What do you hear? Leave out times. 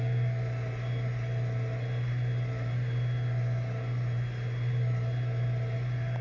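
New Holland T5.95 tractor's four-cylinder diesel engine running steadily under load while pulling a plough, heard inside the cab as a constant low drone with a fainter steady whine above it.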